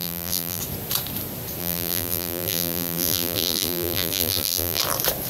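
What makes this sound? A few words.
duct tape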